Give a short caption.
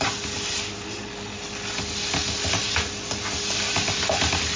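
Chicken pieces with onion and garlic sizzling in a nonstick frying pan while being stir-fried with a plastic spatula, with scattered scrapes and knocks of the spatula against the pan.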